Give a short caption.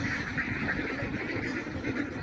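A large flock of white domestic ducks quacking all at once: many overlapping calls with no break.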